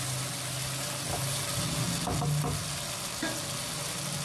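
Okra and green chillies sizzling in oil in a wok, with a steady low hum underneath. A spatula knocks and scrapes against the pan two or three times about two seconds in, once more a second later.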